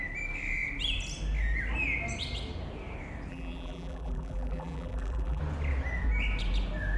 bonn altstadt, amsel - abendstimmung, mai 2003